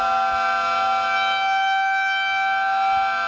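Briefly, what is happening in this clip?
3D-printed miniature Federal Signal SD10 siren with a 12/9-port rotor, running at full speed on a regulated 5 volts and sounding a steady two-tone chord at a held, slightly lowered and more realistic pitch.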